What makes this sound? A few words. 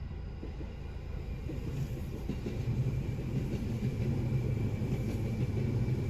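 train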